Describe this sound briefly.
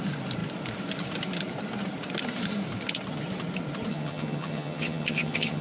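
Scattered small clicks and crinkles of a small plastic candy wrapper being picked at by fingers to get it open.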